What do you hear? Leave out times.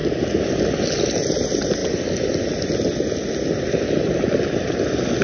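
Breaded fish frying in hot oil: a steady sizzle with scattered sharp pops.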